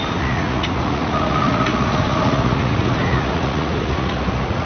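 Steady roadside traffic noise, with a faint held tone for about a second in the middle and a couple of sharp clicks.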